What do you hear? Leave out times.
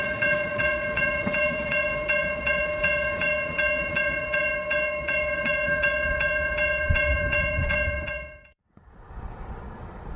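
Freight train of tank cars rolling past a grade crossing, wheels clattering over the rails.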